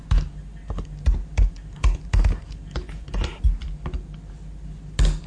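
Computer keyboard keys being typed, a dozen or so short, sharp clicks at an irregular pace, with one louder click about four and a half seconds in.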